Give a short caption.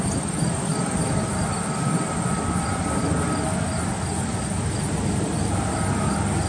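Distant horn of an approaching freight train, sounding several long blasts over a low rumble. Insects chirp and buzz steadily throughout.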